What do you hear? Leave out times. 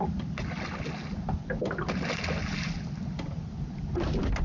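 Sound aboard a small fishing boat on open water: a low steady hum under irregular splashes, clicks and knocks.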